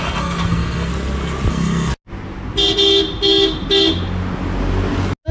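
A vehicle horn sounds three short toots about half a second apart in the middle, over a steady low engine and traffic hum.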